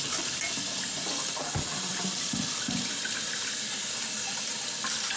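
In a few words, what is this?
knife chopping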